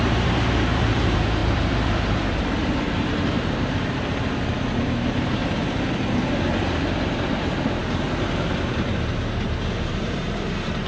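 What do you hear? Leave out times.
Diesel engine of a loaded log truck running steadily under load as it crawls along a rough dirt track.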